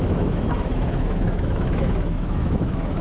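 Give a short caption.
Rescue helicopter hovering near a ship: a steady, loud rotor and engine thrum that runs on without a break.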